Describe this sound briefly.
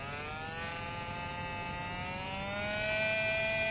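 Small brushed DC can motor whirring on a bench power supply, its speed following the voltage setting. Its whine slides down in pitch as the voltage is turned down from about 5 V toward 2.5 V and runs slowly.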